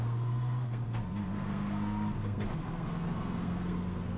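Subaru WRX STI rally car's turbocharged flat-four engine running hard, heard from inside the stripped, caged cabin. Its note steps down in pitch about a second in and again around two and a half seconds in, with a few faint clicks.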